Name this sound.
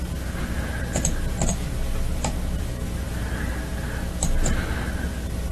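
computer mouse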